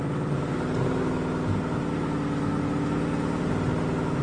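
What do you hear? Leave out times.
Dodge Charger 392's 6.4-litre Hemi V8 revving hard in a burnout, the revs rising and falling again and again as the rear tyres spin. The line lock was not working, so the burnout stays weak.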